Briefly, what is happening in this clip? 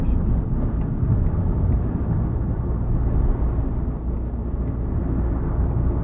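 A vehicle on the move.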